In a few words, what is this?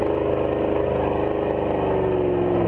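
4WD engine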